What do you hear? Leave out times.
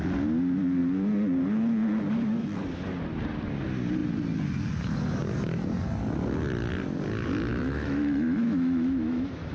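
Motocross bike engine heard from on board, revving hard and shifting, its pitch climbing and dropping again and again through corners and straights.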